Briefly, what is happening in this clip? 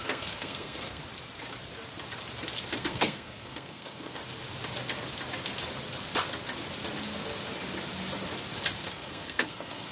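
Hail and rain falling on a concrete driveway.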